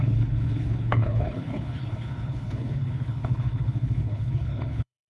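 A steady low rumble with a few light knocks of a spoon against a clay cooking pot as raw chicken pieces are turned in oil. The sound cuts off suddenly near the end.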